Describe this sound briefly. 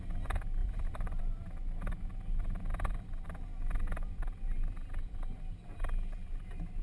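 Off-road vehicle driving slowly over a rough dirt track, heard from inside the cabin: a low engine and tyre rumble with frequent irregular knocks and rattles over the bumps.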